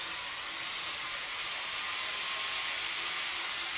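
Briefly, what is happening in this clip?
Model railway train running around a loop of track.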